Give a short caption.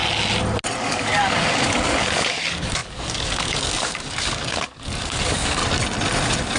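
Stunt scooter wheels rolling on asphalt and concrete: a continuous rolling noise, with occasional sharp clacks of the wheels and deck striking the ground.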